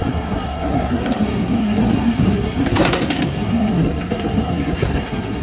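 A motor vehicle running, heard as a steady low rumble with a faint engine tone that comes and goes. There is a short cluster of clicks or rattles about three seconds in.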